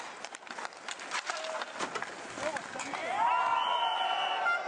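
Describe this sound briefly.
Inline skate wheels rolling and scraping on a hard rink surface, with frequent sharp clacks of hockey sticks against the puck and each other. Players' voices call out now and then.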